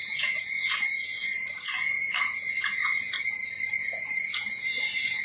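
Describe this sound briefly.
Spoon and fork clicking and scraping against a bowl of noodle soup while stirring and lifting noodles.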